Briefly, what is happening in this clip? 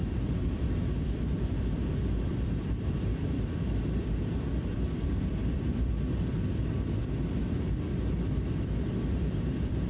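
Steady cabin noise of a jet airliner descending on approach: a constant loud rush of engine and airflow, heaviest in the low end.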